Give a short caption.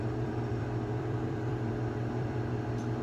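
Steady mechanical hum of a running household appliance.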